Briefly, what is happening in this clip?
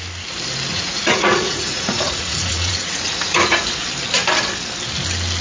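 Eggs, diced tomato and chile sizzling in a frying pan, with a steady frying hiss and several sharp scrapes and knocks of a spatula against the pan as the food is stirred.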